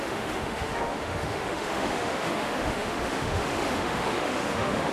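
Small sea waves washing and lapping in shallow water at the shoreline, a steady wash of surf.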